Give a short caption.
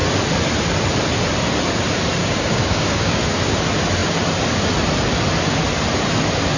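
Waterfall pouring into its plunge pool.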